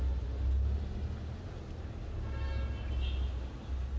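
Steady low rumble of background noise, with a faint, brief pitched sound about two and a half seconds in.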